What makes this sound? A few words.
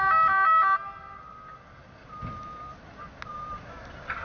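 ambulance siren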